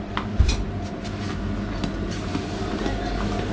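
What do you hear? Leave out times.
Street and shop ambience: a steady low mechanical hum, with background voices and a few short clicks and knocks.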